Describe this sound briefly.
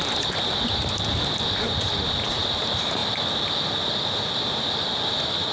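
A steady, high-pitched insect chorus, like crickets, with scattered sharp clicks and knocks.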